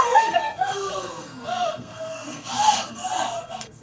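Several people whooping and laughing in celebration, the cheering gradually dying down with a last brief burst near the end.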